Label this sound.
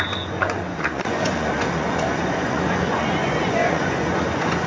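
whistle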